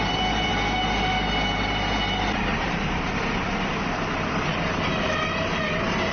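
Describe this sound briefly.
Farm tractor's diesel engine running under way, a loud steady drone.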